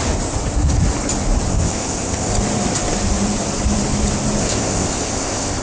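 A homemade steam engine running slowly on low-pressure compressed air, with faint scattered clicks, under a low gusty rumble of wind on the microphone.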